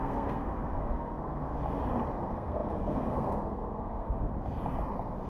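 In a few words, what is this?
road traffic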